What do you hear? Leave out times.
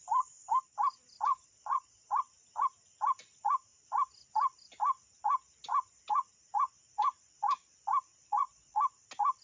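White-breasted waterhen (ruak-ruak) calling.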